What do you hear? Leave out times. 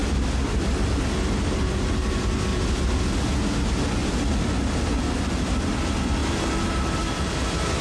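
Steady roar of a large waterfall, an even rushing noise that holds at the same level throughout.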